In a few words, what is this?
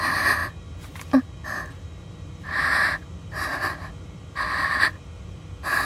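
breathing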